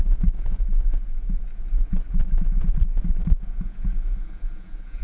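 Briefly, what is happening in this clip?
Bicycle ride on a gravel trail heard from a bike-mounted camera: a steady low rumble of wind and vibration.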